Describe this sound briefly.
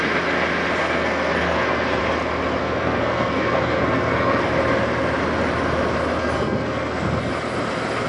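Semi truck's diesel engine idling steadily, with a deep, even low hum.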